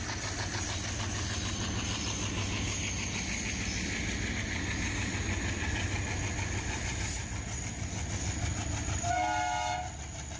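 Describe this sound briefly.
Two Indian Railways diesel trains passing on parallel tracks: the heavy chugging of a goods train's twin diesel locomotives mixed with the clatter of wagon and coach wheels over the rails.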